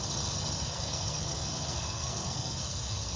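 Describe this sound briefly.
Steady hiss with a low rumble underneath, no distinct sounds standing out.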